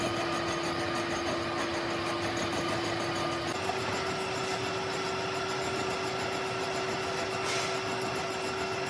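Metal-working machine tool running steadily, with an even mechanical noise and a steady hum whose pitch shifts slightly about three and a half seconds in; a short high hiss sounds near the end.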